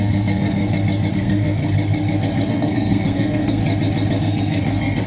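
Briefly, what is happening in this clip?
1981 Chevrolet Camaro Z28's V8 idling steadily, with no revving.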